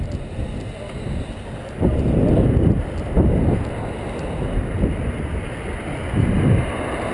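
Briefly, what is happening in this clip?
Wind buffeting the microphone of a cyclist riding along a city street, rumbling in several strong gusts over a steady hiss of road and traffic noise.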